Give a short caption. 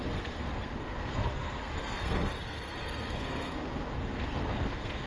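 Wind buffeting the microphone over a continuous rattling rumble, like wheels running over a rough, rocky track.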